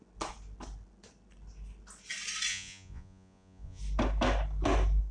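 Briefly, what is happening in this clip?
Steel mixer-grinder jar and its plastic lid clattering and knocking as the jar is closed and set onto the mixer grinder's base: a string of sharp knocks.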